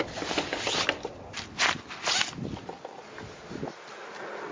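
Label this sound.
footsteps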